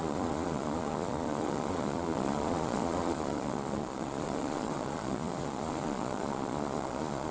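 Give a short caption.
A steady low drone mixed with wind and rushing water, running on without a break.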